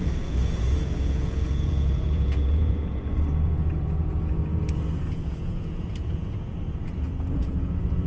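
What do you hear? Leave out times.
Motor vehicle running with a steady low rumble, with a few short knocks now and then.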